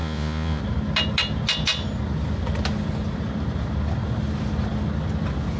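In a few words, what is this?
hammer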